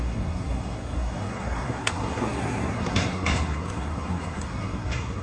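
City street traffic noise: a steady low rumble, with a vehicle passing and swelling through the middle, and a few sharp clicks.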